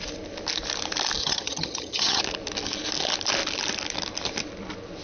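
Foil wrapper of a trading-card pack being torn open and crinkled by hand, in irregular bursts of crackling from about half a second in that die away near the end.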